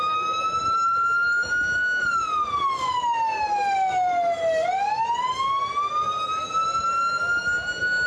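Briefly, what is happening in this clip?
Fire truck siren wailing.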